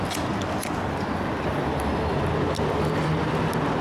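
Steady city street background noise, the hum of distant traffic, with a few short sharp clicks.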